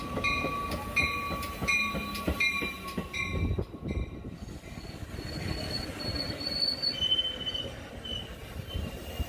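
Metra bilevel commuter coaches rolling slowly past at close range into the station, with a rumble of wheels and trucks. A grade-crossing bell rings in even strokes, about three every two seconds, through the first half; then the train's wheels squeal high and thin as it slows for the stop.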